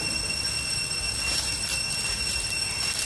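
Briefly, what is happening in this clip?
Steady high-pitched insect drone made of several even tones, over a low rumble, with a few faint clicks.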